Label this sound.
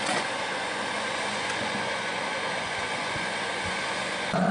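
race car engine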